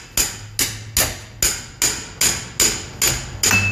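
Hammer striking a wrench on a 24 mm socket on a 7.3L Powerstroke's harmonic balancer bolt, about two and a half sharp ringing blows a second, ten in all, stopping near the end. The blows are shocking the tight bolt loose in place of an impact gun.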